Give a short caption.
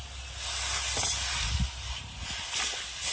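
A whole water snake and meat tipped into a hot wok, sizzling and hissing in waves.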